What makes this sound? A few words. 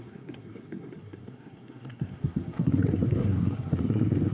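motorcycle engine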